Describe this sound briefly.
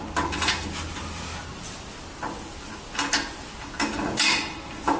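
Irregular metal clicks and knocks from hands adjusting a fitting on the print-head arm of a manual carousel screen printing press, about a dozen in all.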